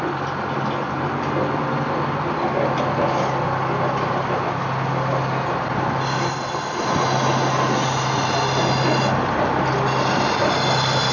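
Diesel switcher locomotive M7's engine running steadily as it slowly pulls a passenger train closer, growing louder. From about halfway a high hiss of steel wheels on the rails joins in.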